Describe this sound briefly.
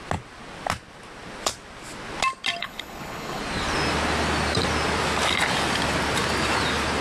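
Small hatchet chopping firewood into kindling.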